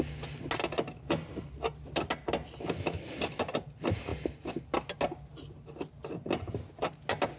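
A man breathing heavily as he strains at a stuck seat-rail bolt, with irregular clicks and knocks from tool and metal throughout.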